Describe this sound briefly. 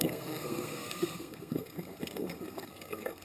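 Scuba diver breathing through a regulator, heard underwater: a short hiss on each inhale.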